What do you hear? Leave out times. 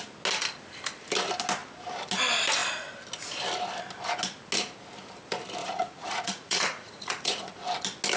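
Fingerboard tricks on a wooden tabletop: a small finger skateboard clacking against the wood as it is popped, flipped and landed, many irregular sharp clacks, some with a short ring.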